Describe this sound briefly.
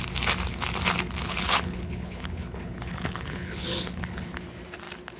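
Sheltie puppy chewing and tugging at a plush toy, making crinkly rustling.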